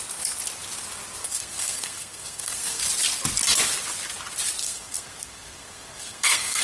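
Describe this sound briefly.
Dead wood snapping and cracking, with one loud crashing rustle of branches, as dead branches are broken and pulled out of forest deadfall.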